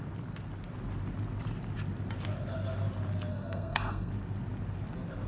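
Shrimp in a thin sauce sizzling and bubbling in a frying pan while being stirred with a plastic spatula, with small clicks and one sharp knock of the spatula against the pan about three and a half seconds in.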